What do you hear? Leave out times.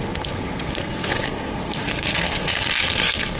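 Crinkling and crackling of a plastic padded mailer being handled, in irregular bursts with scattered sharp clicks and rustles.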